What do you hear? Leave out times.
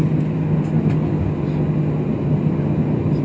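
Jet airliner's wing-mounted turbofan engines running at taxi power, heard inside the cabin as the plane taxis toward takeoff: a steady rumble with a constant low hum.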